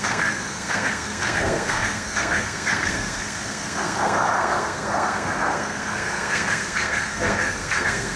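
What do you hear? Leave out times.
High-pressure two-component spray gun hissing as it sprays truck bed liner material.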